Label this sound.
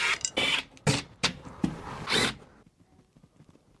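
drill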